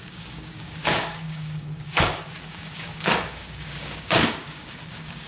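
Sharp knocks, five of them about a second apart and a softer one near the end, from the cardboard box and packaging being handled while the trailing arms are unboxed.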